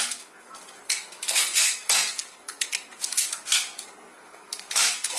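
A string of sharp plastic clicks and clacks, about a dozen spread irregularly: a BoomCo toy dart blaster being primed and fired, with Smart Stick darts striking a plastic target shield.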